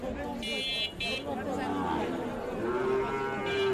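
A calf moos once in the second half, one long steady call over a background of crowd talk.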